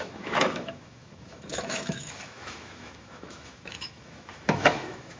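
Scattered light metallic clinks and rattles of tools and machine parts being handled, with louder clatters about a half, one and a half and four and a half seconds in.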